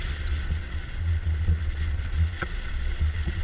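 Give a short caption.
Gusty wind rumbling on the microphone aboard an open fishing boat, over a steady higher hiss.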